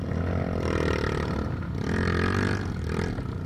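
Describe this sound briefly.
Dirt bike engine running close by and revving in uneven bursts, broken by several short low thumps.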